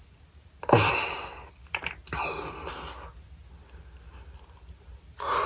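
A man sighing and breathing out heavily through his mouth, four breaths in all, the first, about a second in, the loudest, with his mouth packed full of snus.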